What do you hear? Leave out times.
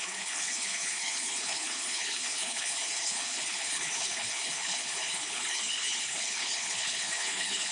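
Band sawmill blade cutting through a sonokeling (Indonesian rosewood) log: a steady, dense sawing noise with a thin high whine from the running blade.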